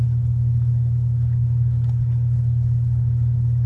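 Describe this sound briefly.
A steady low hum.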